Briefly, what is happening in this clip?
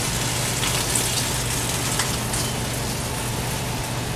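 A steady, faint spatter of liquid on leaves and mulch: a man urinating at the foot of a wall.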